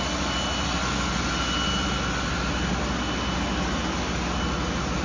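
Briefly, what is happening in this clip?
Plastic pulverizing line running: a high-speed vortex pulverizer with its round vibrating sieve, giving a steady loud machine drone with a thin high whine on top.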